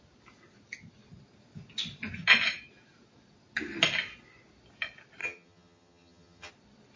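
Fork and knife clinking and scraping on a plate, in a series of short sounds, with the two loudest a little past the middle.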